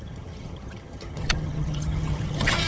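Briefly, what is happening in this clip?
A cast with a baitcasting reel.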